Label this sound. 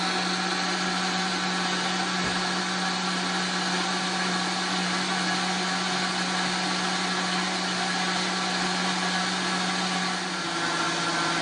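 blender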